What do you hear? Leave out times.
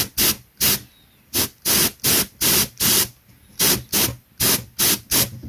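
Infinity CR Plus airbrush spraying paint: a few longer hisses.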